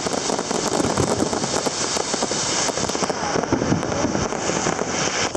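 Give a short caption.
An aerial fireworks display going off: dense, continuous crackling and popping of bursting shells.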